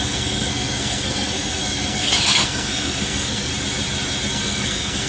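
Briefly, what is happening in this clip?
Bosch WFF1401 front-loading washing machine running mid-cycle with a steady low hum.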